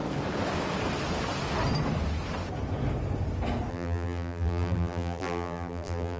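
Loose coal pouring and sliding with a steady, loud rushing, strongest about a second in, and a few sharp knocks in the second half.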